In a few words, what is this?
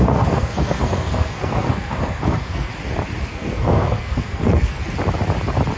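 wind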